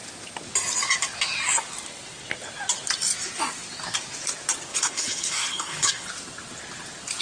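Metal spoons clinking and scraping against metal bowls as people eat, a scatter of light, irregular clicks.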